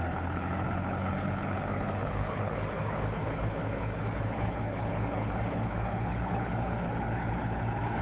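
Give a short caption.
1978 Fiat 480 tractor's three-cylinder diesel engine running under load, turning a wheat threshing machine through its PTO shaft.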